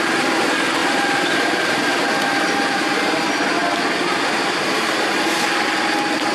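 A steady mechanical hum with a few faint held tones, slowly getting quieter.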